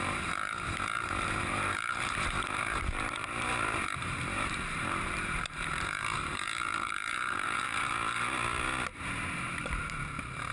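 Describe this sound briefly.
A few light knocks.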